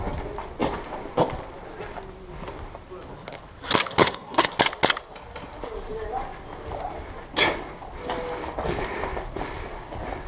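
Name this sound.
airsoft gun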